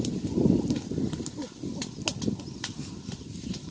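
Open fire of dry leaves and twigs crackling, with irregular sharp pops over a dense low rumble.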